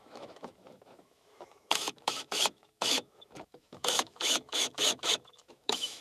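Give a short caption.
Ryobi cordless drill-driver driving screws: a string of short spurts.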